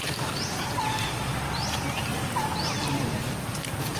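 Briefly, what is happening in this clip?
Outdoor ambience.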